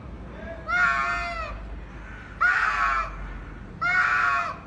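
Two domestic cats yowling at each other in an aggressive face-off: three long yowls, each under a second, about a second and a half apart, after the tail of another at the very start.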